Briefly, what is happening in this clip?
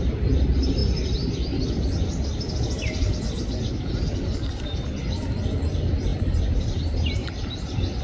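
Small birds chirping in the background: many short, high calls.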